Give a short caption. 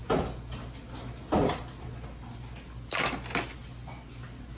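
Several short knocks and clatters.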